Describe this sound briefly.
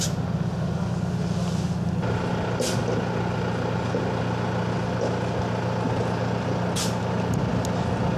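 A heavy vehicle's engine runs steadily nearby, with a few short sharp hisses over it.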